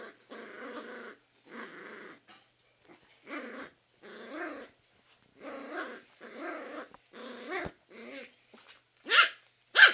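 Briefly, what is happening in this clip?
Jack Russell terrier growling in short repeated bouts while attacking a hairbrush, with sharp barks breaking in.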